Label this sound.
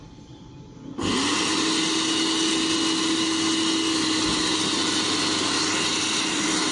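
coffee roaster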